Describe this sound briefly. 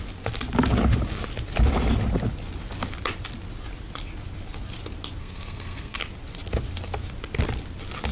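Dried hearts of Ader gym chalk being crushed, giving a dry, irregular crackling and crunching with scattered sharp snaps.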